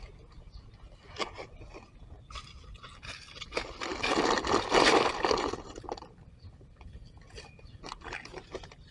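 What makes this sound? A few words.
dry leaves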